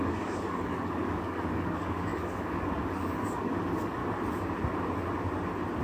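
Steady low background hum with a hiss over it, unchanging throughout.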